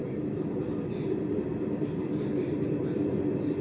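Steady low rumble of a passenger train running along the track, wheels on rails heard from aboard the moving train.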